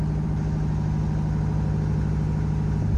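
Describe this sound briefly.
Small inboard marine diesel engine running steadily just after being started.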